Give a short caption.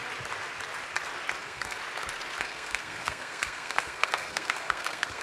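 Audience applauding.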